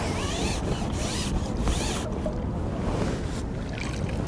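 Fishing reel being wound in short bursts while a hooked fish is drawn in: a rasping hiss with a faint wavering whine, in three or four spurts in the first two seconds or so.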